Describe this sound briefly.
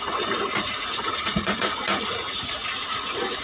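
Chopped pumpkin and green peas tipped from a plate into an aluminium pressure cooker of hot oil, landing with scattered sharp clicks and knocks over a steady hiss from the hot oil.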